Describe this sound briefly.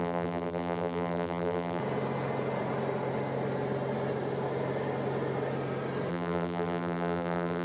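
Diamond DA40 light aircraft's engine and propeller heard from inside the cockpit.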